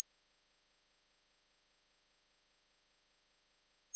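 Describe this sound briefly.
A single pure sine-wave test tone at 7595 Hz, a steady high-pitched whistle held at one constant pitch and level throughout.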